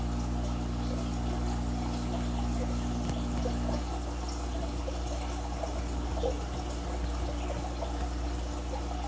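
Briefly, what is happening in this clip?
Aquarium sponge filter bubbling: a steady fine trickle and splash of water over a constant low hum.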